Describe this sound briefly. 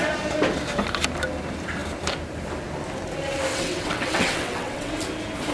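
Indistinct background talk around a table, with paper handling and scattered light clicks and knocks of pens and papers on the tabletop.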